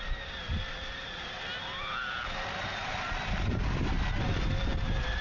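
Electric drive motors of a battery-powered ride-on John Deere Gator toy whining steadily as it drives, with low rumbling joining in about halfway through.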